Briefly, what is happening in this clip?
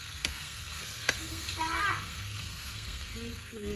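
Chopped vegetables sizzling in a steel wok as a steel ladle stirs them.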